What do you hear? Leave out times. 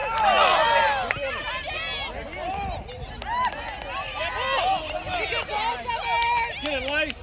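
Sideline voices during a youth soccer match: several people shouting and calling out to the players, overlapping.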